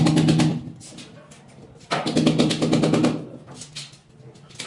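Hammer drill boring into a concrete wall in short bursts with a rapid rattle: one burst at the start and another about two seconds in.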